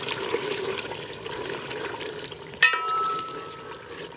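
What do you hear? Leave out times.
Chicken karahi sizzling and frying in a metal pot while a steel ladle stirs it, knocking against the pot a few times.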